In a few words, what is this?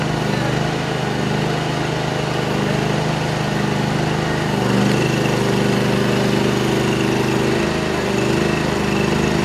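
engine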